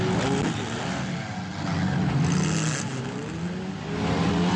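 A pack of front-wheel-drive demolition derby cars revving their engines together as the derby gets under way, the pitch rising now and then as drivers floor it. A brief harsh burst of noise comes about two seconds in.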